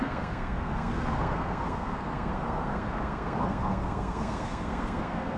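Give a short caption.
Downtown city street traffic heard from a moving bicycle: cars and trucks passing under a steady low rumble.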